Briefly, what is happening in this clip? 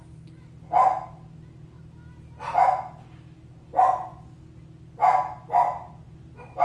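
A dog barking repeatedly.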